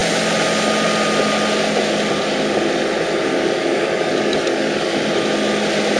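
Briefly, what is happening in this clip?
Tow boat's engine running steadily at speed, mixed with wind and the hiss of the boat's wake and spray.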